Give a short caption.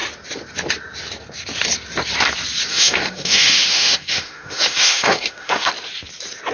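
Sheets of paper being shuffled and handled: irregular rustles and light knocks.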